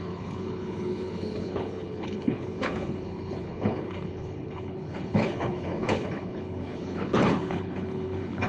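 Diesel engines of two hydraulic excavators running steadily, with irregular clanks and knocks as their buckets work boulders. The loudest knock comes about seven seconds in.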